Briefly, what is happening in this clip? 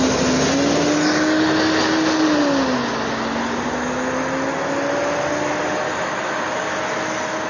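Double-decker bus idling at a stop.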